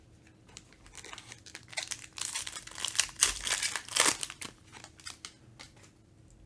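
A foil Panini Prizm UFC trading-card pack being torn open and crinkled by hand: a run of crackling rustles, loudest in the middle, thinning to a few faint clicks near the end.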